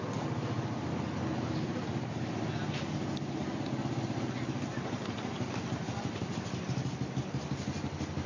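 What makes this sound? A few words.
engine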